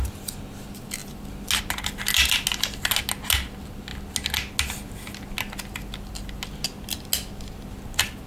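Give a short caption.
Olympus OM-1 35 mm film SLR being handled: irregular mechanical clicks, snaps and light scrapes of metal parts as the lens is mounted and film is loaded, with a few louder clatters.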